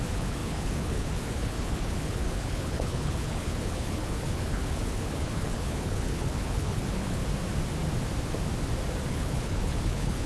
Soundscapes > Indoors
Ambience Indoor QuietRoomTone
Record - zoom-h1n
ambient, atmosphere, background, field-recording, indoor, low-noise, quiet, room-tone, silence, soundscape, subtle